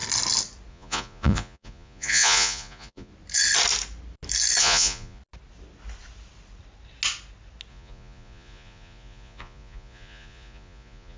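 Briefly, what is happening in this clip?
Hard wax beads clattering against a glass tumbler and a plastic scoop as they are scooped up and poured, in about a dozen separate rattling bursts. The last part is quiet apart from a single short click.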